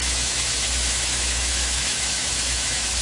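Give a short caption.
Fish frying in a little oil in a pan: a steady sizzle with a low rumble underneath and a few faint ticks.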